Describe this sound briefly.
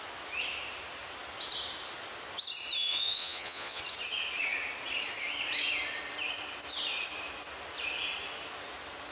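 Songbirds singing.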